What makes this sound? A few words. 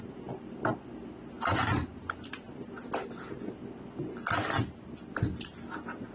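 knife cutting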